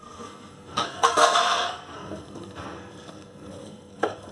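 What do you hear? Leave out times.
Spatula scraping and knocking against a non-stick frying pan while okra, onion and gravy are stirred, in irregular strokes.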